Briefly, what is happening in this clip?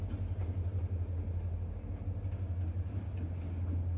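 Union Pacific diesel locomotive 1743's engine running with a strong, steady low drone as it moves along with covered hopper cars.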